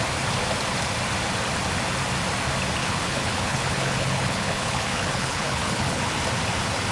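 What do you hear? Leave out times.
Steady rain falling, an even patter with no breaks.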